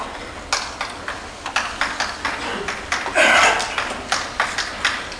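Chalk tapping and scraping on a blackboard as words are written, a run of short sharp ticks with one louder, longer sound about three and a half seconds in.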